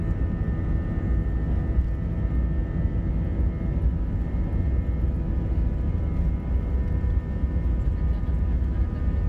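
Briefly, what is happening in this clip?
Airbus A320's jet engines at takeoff thrust during the takeoff roll, heard inside the cabin over the wing: a loud, steady rumble with several steady whining tones above it.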